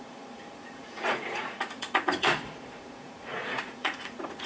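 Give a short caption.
Quarter-inch jack plugs on RCA adapters being pushed into a mixing board's input jacks, with cable handling.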